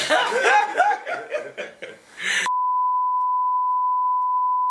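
Laughter, cut off abruptly about two and a half seconds in by a steady, unwavering test-tone beep of the kind played over colour bars.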